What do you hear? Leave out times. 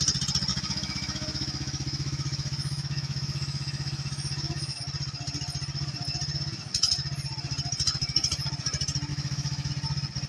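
HT10 mini excavator's engine running steadily under load while its hydraulic boom and bucket dig dirt.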